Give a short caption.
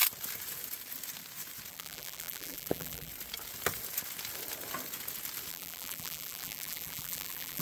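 Freshly lit birch bark and kindling crackling and hissing in a small sheet-metal wood stove.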